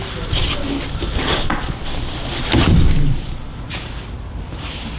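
Handling knocks and clicks: a sharp click a little under two seconds in, a heavier thud about three seconds in, then a few fainter clicks.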